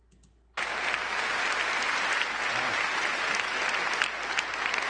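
A large audience applauding, a dense steady clatter of many hands clapping that starts abruptly about a second in and keeps going.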